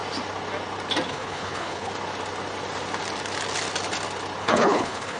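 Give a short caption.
Ready-mix concrete truck running steadily while concrete slides down its chute.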